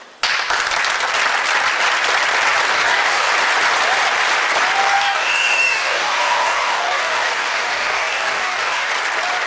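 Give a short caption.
Audience applause: a couple of lone claps.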